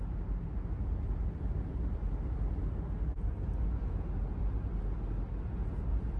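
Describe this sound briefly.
Steady loud rumble and rushing noise of a moving vehicle, heaviest in the deep bass.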